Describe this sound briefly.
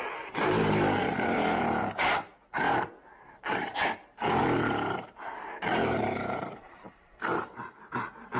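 Gorilla roaring.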